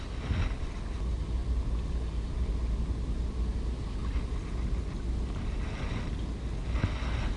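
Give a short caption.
Wind buffeting the camera microphone: a steady low rumble.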